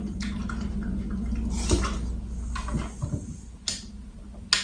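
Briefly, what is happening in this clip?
Biting into and chewing juicy watermelon: wet, crunchy squishing of the flesh and juice, in short bursts several times.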